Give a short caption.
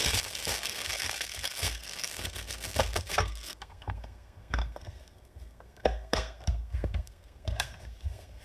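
Close kitchen handling sounds: plastic packaging crinkling and rustling.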